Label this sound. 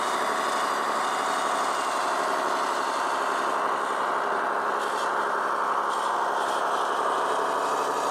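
RC truck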